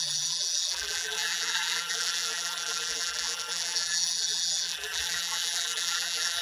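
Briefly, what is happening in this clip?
Corded electric angle grinder running and grinding, its whine dipping as it is pressed into the work.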